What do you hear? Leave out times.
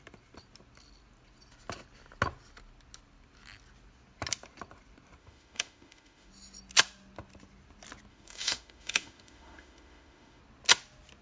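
A Nikon Nikomat film SLR being worked by hand: a run of sharp mechanical clicks from its metal-bladed focal-plane shutter firing and its film-advance lever being cocked.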